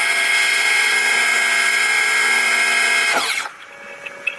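Precision Matthews 1440TL metal lathe running with a steady multi-tone whine while taking a finishing cut on the outside of a spacer. About three and a half seconds in it is switched off and the whine falls away as the spindle winds down, followed by a few faint clicks.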